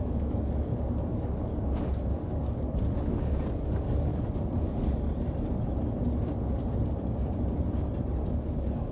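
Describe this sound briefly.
Coach cruising on an open country road, heard from the driver's seat inside the cab: steady engine and road noise with no change in pace.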